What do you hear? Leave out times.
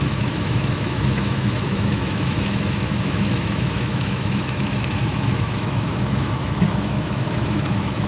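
Sliced vegetables with green bell pepper sizzling in oil in a frying pan as they are stirred with a slotted spatula.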